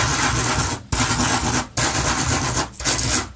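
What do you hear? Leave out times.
A stick of coloured chalk scraped back and forth through a heap of salt on paper, a gritty rasping in repeated strokes with short pauses between them. The chalk is being ground into the salt grains to tint them pink.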